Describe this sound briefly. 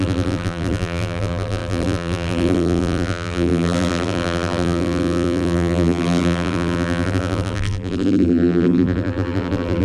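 Enduro dirt bike engine under load at low speed.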